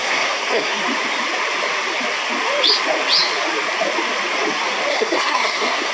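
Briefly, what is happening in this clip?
Steady rush of flowing stream water.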